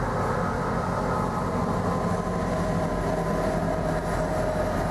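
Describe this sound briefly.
Electric locomotive hauling a passenger train, approaching and passing.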